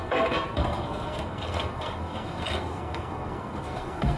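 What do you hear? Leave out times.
Large porcelain floor tile being laid into place on the floor.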